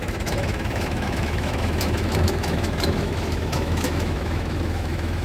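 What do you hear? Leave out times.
Tractor engine running steadily as it drives a PTO-powered compost windrow turner, with a low, even hum.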